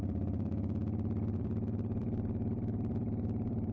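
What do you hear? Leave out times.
Motorcycle engine running under way, heard through a helmet camera.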